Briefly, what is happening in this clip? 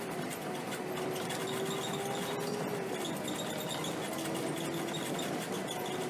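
Cab noise of a Scania K270 city bus under way: its diesel engine and drivetrain running with a steady rumble and a whine that rises and falls several times with the bus's speed, plus an occasional knock from the cab.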